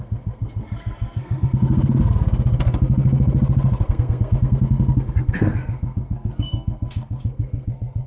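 Royal Enfield Bullet's single-cylinder engine idling with an even, rapid thump of about five or six beats a second, louder for a few seconds from about one and a half seconds in. A couple of sharp metallic clanks from the iron farm gate sound over it.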